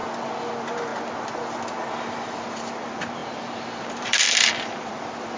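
A short, loud metallic clatter in a stainless steel sink about four seconds in, over a steady low hum.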